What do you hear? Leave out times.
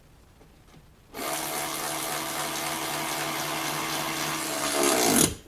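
Handheld power driver running 10 mm nuts down.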